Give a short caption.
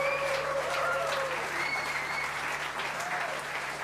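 Concert audience applauding.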